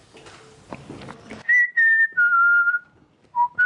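A man whistling a short tune, starting about one and a half seconds in: a few held notes stepping down in pitch, a brief lower note, then another held note.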